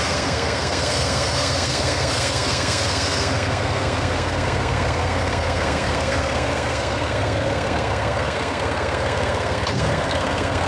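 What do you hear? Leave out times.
Massey Ferguson 135 tractor engine running steadily as the tractor is driven along.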